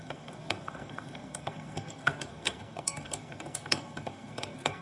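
Metal spoon stirring salt into water in a stemmed glass, clinking against the glass in irregular taps, several a second, some with a brief glassy ring.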